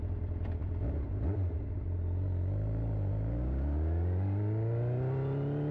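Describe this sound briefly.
Suzuki GSX-R 600 SRAD's inline-four engine and exhaust.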